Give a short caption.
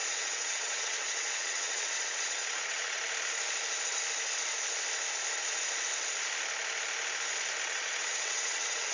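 Wood-Mizer LT40 portable band sawmill running steadily, its engine and band blade going with a constant high whir.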